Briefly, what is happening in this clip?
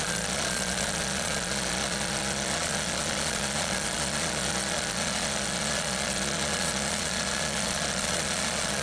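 Honda GCV160 single-cylinder four-stroke engine running while starter fluid is sprayed into its intake.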